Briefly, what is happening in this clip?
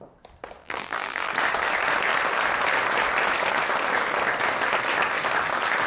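Audience clapping.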